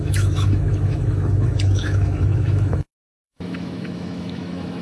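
Freezer running with a steady, pulsing low hum under crisp crunching and scraping of frost. The sound cuts out for about half a second a little after halfway through, then a quieter steady hum with faint crackles follows.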